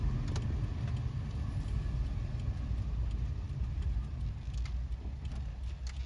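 A kei van's engine and tyres running steadily at low speed, heard from inside the cabin as a low rumble. Scattered light ticks sound over it.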